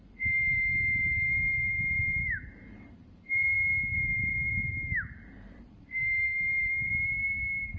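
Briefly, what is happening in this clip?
Whistling.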